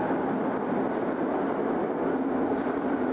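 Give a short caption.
Departing subway train running away into the tunnel, a steady rumble of wheels on rail echoing through the underground station.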